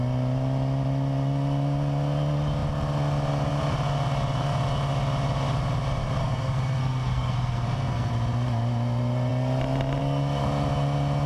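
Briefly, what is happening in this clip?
Suzuki GSX-R600's inline-four engine running under light throttle while riding.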